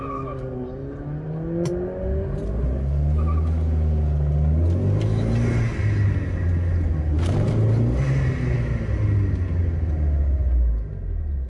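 Turbocharged 2.0-litre Renault F4R four-cylinder engine in a Renault 19, heard from inside the cabin: the revs come up about two seconds in and stay high as the car launches and accelerates hard from the hillclimb start. The engine note drops briefly near the end, as at a gear change.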